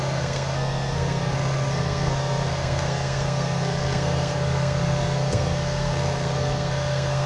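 Steady low electrical hum with a faint hiss, and one faint click about five and a half seconds in.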